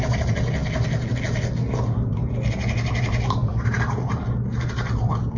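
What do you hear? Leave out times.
Toothbrush scrubbing teeth: rapid, scratchy back-and-forth brushing strokes.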